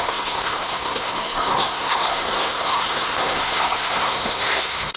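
Chicken mince and chopped onion sizzling faintly in hot oil in a non-stick pan, with soft strokes of a wooden spatula stirring through it. The sound cuts out abruptly just before the end.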